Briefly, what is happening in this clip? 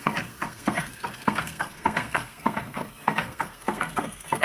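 Vintage Singer 15K sewing machine running, its handwheel turning.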